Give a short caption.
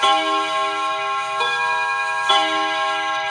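Welby mantel clock chiming on the hour.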